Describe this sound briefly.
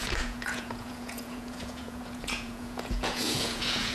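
Takeout food packaging being handled: a paper fast-food bag rustling and a plastic fries tray being taken out, heard as scattered crinkles and clicks over a faint steady hum.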